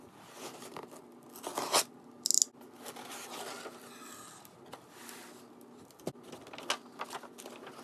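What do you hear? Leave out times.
Cardboard shipping box being torn open.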